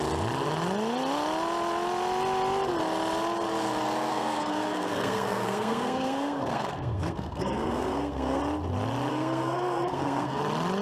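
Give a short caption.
Full-size demolition derby car's engine, heard from inside the car, revving up and dropping back over and over.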